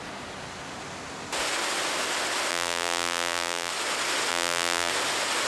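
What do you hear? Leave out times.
Steady rush of water from a small cascading creek waterfall.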